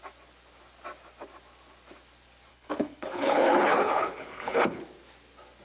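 Plywood bat house tipped down and slid across a wooden workbench: a knock about two and a half seconds in, a scrape of wood on wood lasting about a second, then another knock.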